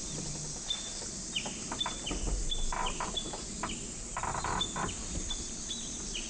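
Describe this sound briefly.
Outdoor ambience on still water: a steady high insect drone.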